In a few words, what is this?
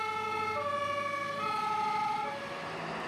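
fire truck siren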